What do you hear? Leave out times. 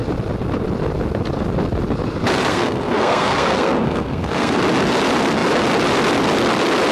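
A skydiver's camera first picks up a lower rumbling noise.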